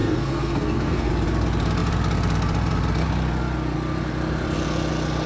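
Philking PK1700 1 kVA gasoline generator's small engine catching on a recoil pull with the choke set, then running steadily at an even level.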